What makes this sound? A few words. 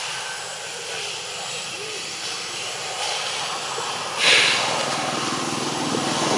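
vehicle engine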